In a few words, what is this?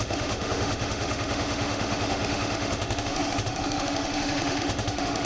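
diesel engine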